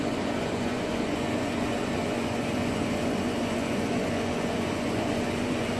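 Steady hiss with a low, even hum and a few constant tones underneath, like a fan or small machine running; nothing starts or stops.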